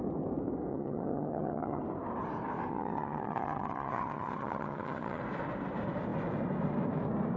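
Military jet flying past low: a steady jet roar, with a whine that falls in pitch as it passes, around the middle.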